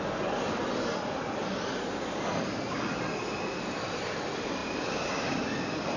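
Steady din of a crowded exhibition hall, with a faint high whine coming in about halfway through.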